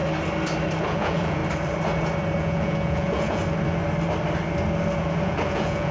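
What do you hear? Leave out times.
Single-car diesel railcar running along single track, heard from inside the cab: a steady engine drone and rumble with sharp clacks at uneven intervals as the wheels pass over rail joints.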